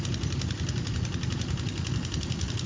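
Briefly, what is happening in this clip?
A small engine running steadily, with a fast, even knocking beat.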